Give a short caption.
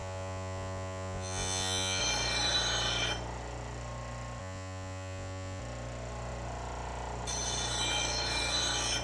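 Bench grinder starting up.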